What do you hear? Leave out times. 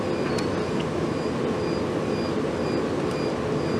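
Steady machine-like background noise with a low hum, unchanging throughout.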